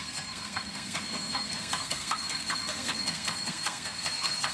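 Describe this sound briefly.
DD17 class steam tank locomotive working a passenger train past at close range: the steady running noise of the engine and the clatter of wheels over rail joints as the tank wagon and carriages roll by.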